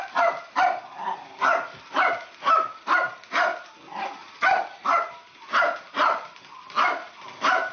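Small dog barking over and over at a flashing light-up toy ball, about two sharp barks a second.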